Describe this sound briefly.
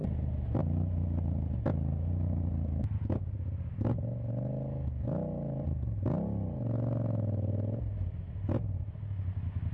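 Yamaha MT-07's 689 cc parallel-twin engine being ridden through the gears, revving up and dropping back over and over.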